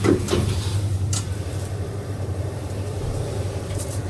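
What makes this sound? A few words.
elevator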